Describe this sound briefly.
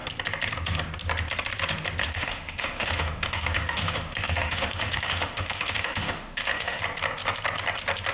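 Arms Cool HK107 mechanical keyboard with clicky blue switches being typed on fast, a quick run of sharp, loud key clicks.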